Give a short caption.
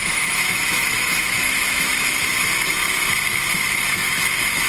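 Go-kart engine running at speed, heard from onboard the kart, with wind rushing over the camera microphone; a steady, loud drone.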